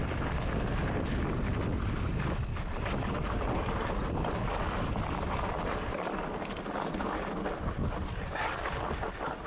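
Mountain bike descending a rocky desert trail: wind rushing over the helmet camera's microphone, with the tyres and bike rattling and knocking over rocks. The rush of wind drops about two-thirds of the way through as the bike slows.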